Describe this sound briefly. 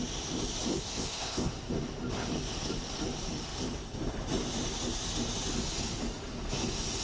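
Virginia & Truckee No. 29, an oil-fired steam locomotive, running under way, heard from inside the cab. A steady hiss of steam sits over a rhythmic exhaust beat and the rumble of the running gear, and the sound dips out briefly several times.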